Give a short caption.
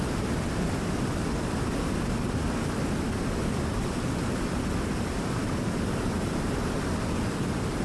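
Waterfall and river water rushing in a steady, unbroken deep wash of noise, with no single splashes or other sounds standing out.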